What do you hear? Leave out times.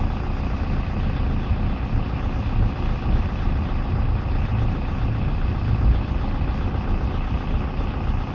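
Steady road-traffic noise with a low rumble, from vehicles idling at a closed level crossing.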